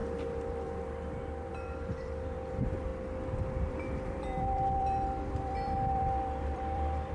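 Soft bell-like chime tones: a couple of held notes, the higher one swelling about halfway through, with short higher pings scattered among them, over a low wind rumble on the microphone.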